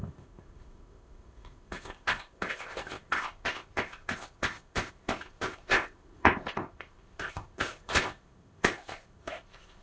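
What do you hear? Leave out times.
A deck of tarot cards being shuffled by hand.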